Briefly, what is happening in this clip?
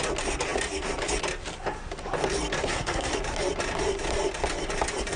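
Small hand saw cutting through a freshly felled, green hazel branch. A few knocks come first.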